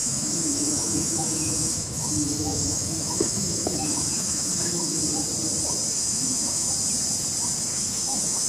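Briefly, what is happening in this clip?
Steady, high-pitched chorus of insects, an unbroken drone.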